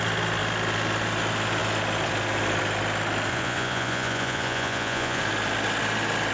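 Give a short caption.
Kubota compact tractor's diesel engine running steadily while pulling a rotary tiller through a wet paddy field.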